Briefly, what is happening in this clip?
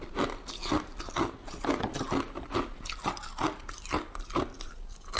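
Hard clear ice being bitten and chewed.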